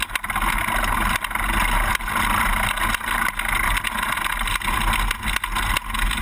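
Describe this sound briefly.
Steady rolling noise and constant light rattling from a human-powered moonbuggy's frame and spoked wheels moving over rough dirt and gravel, mixed with wind noise.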